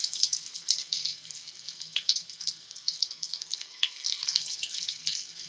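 Doughnut dough frying in deep hot oil: a sizzle full of sharp crackles and pops. It starts suddenly as the pieces go into the oil.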